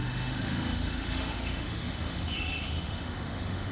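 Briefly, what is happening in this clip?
Road traffic on a city street: cars and a motorized three-wheeler running past steadily.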